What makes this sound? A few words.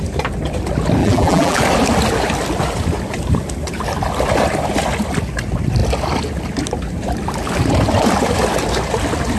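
waves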